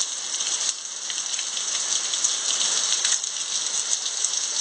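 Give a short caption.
Heavy rain falling, a loud steady hiss.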